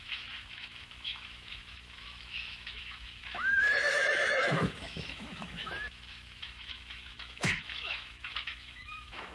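A horse whinnies loudly for about a second, starting about three and a half seconds in. Low scuffling runs underneath, and a single sharp thud of a blow lands near the end.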